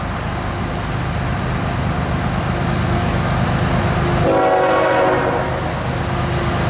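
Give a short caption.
A locomotive's K5HL five-chime air horn blowing the grade-crossing signal: two long blasts, one short and one long.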